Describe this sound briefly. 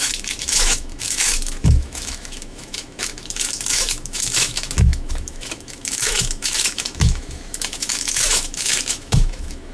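Foil trading-card pack wrappers being torn open and crinkled by hand.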